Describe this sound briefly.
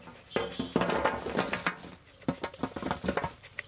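Stiff dried salted sea fish dropped by the handful onto a steel tray.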